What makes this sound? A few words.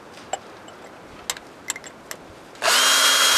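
cordless drill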